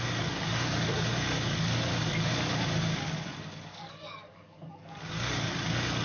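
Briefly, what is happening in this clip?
Electric sewing machine stitching free-hand embroidery on fabric held in a hoop.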